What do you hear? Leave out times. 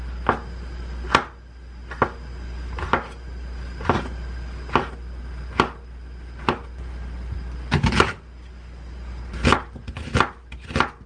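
Kitchen knife slicing shiitake mushroom, onion and zucchini on a wooden cutting board, each stroke a sharp knock of the blade against the wood.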